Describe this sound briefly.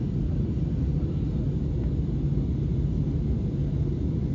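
Steady low rumble of jet engines and rushing air heard inside an airliner's cabin as it climbs after takeoff.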